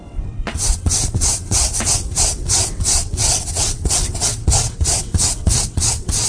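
Brush scrubbing a sneaker with shoe-cleaning solution: quick back-and-forth strokes, about four a second, starting about half a second in.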